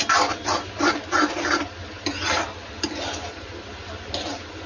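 Spatula stirring and scraping instant noodles against a metal kadai as the masala powder is mixed in. A quick run of scrapes comes in the first couple of seconds, then a few fainter ones.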